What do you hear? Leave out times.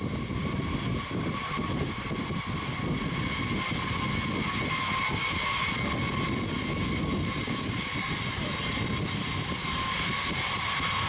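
Boeing B-52H Stratofortress's eight TF33 turbofan engines running as the bomber rolls along the runway.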